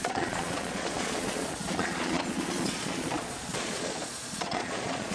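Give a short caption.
Production-line machinery in a red ginseng extract factory running loud and steady, a continuous hiss with a clattering rattle that keeps dipping and returning.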